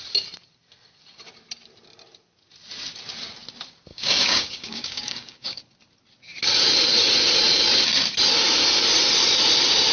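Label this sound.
aerosol spray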